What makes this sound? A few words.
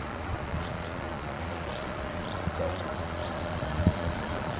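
bird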